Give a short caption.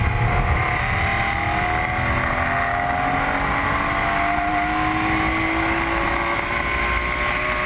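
BMW E46 M3's straight-six engine at full throttle on track, its pitch climbing through a gear and dropping at each upshift.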